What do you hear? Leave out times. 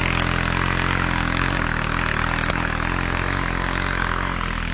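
ATV engine revving as the quad pulls away.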